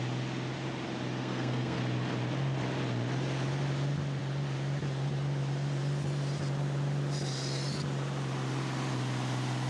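A modified pulling tractor's engine running at full throttle under load during a pull, holding one steady note.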